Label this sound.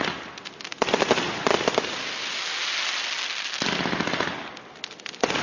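fireworks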